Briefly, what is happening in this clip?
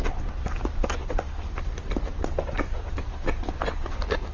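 Close-miked chewing of a soft scallion pork floss bun: irregular wet mouth clicks and smacks.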